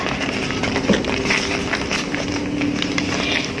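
Thick soursop jam cooking down in a frying pan, with scattered soft pops and crackles as it bubbles and a metal spoon stirs it.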